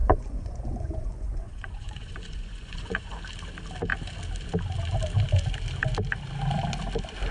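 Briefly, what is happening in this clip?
Underwater sound from a spearfisher's camera as he swims.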